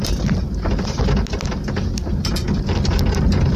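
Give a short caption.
Car driving slowly over a rutted sandy dirt track, heard from inside the cabin: a steady low rumble of engine and tyres with many small knocks and rattles as it goes over the bumps.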